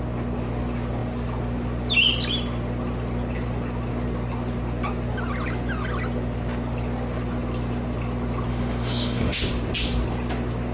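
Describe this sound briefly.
Budgerigars chirping in short scattered calls.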